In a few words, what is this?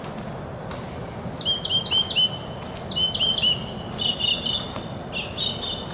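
bird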